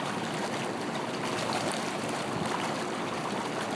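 Swimming pool water sloshing and lapping steadily, with small splashes, as people move through it.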